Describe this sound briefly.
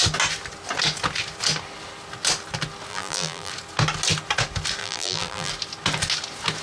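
Foam-ball slime being squeezed and stretched by hand, giving irregular crackling clicks and pops.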